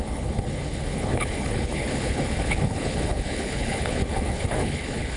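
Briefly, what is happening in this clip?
Strong wind rushing and buffeting over a GoPro mounted on a kitesurfing kite in flight, with frequent sharp crackles.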